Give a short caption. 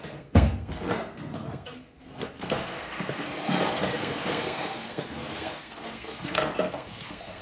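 Dry cat litter poured from its bag into a plastic litter tray, a grainy rushing hiss in long pours. Later comes a quick run of knocks and rattles as the bag and tray are handled.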